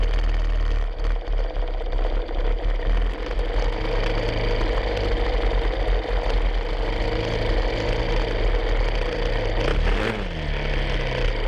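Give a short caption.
Motorcycle engine running steadily at low speed.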